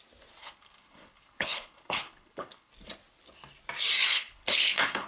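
Flour and semolina being worked in a bowl, first by hand and then with a spoon: a few short scraping strokes, then louder, longer scraping near the end.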